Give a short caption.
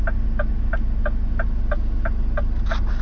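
A Scania S500's V8 diesel idling, heard from inside the cab.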